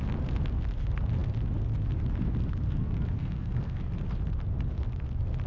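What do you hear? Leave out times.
Strong gusting wind buffeting the microphone.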